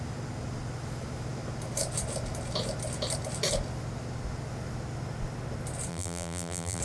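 Industrial single-needle lockstitch sewing machine stitching fabric in two short runs of rapid clicking, about one and a half seconds in and again near the end, over a steady low motor hum.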